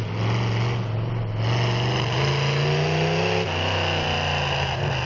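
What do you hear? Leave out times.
Mega truck engines revving hard, their pitch climbing and dropping again and again as the trucks throttle through a dirt obstacle course.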